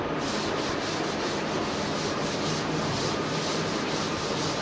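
Chalk being wiped off a blackboard: repeated back-and-forth rubbing strokes of an eraser across the board, starting about half a second in.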